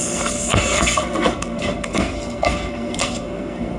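Metal spoon scooping rice filling from a plastic tub and stuffing it into a hollowed vegetable: a brief rustle at the start, then about five light clicks and knocks of the spoon, roughly one every half second.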